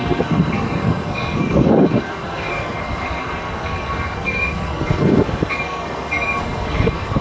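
Freight train rolling past close by, first its Grand Trunk diesel locomotive and then the freight cars. There is a steady rumble of wheels on rail, with a few heavier knocks and a thin, high, on-and-off ringing from the wheels.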